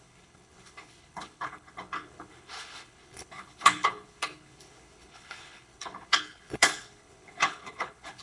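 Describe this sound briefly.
Screwdriver prying at a metal brake-line retaining clip on the caliper bracket: irregular metallic clicks, taps and scrapes as the tip slips and catches.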